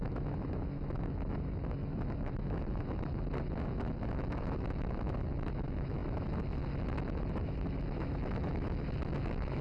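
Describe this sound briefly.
Tuk tuk's small engine running steadily on the move, a low even hum under road noise.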